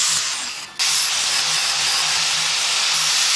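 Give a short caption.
Angle grinder grinding a corner joint of a steel square-tube frame, a steady hissing grind broken by several brief pauses.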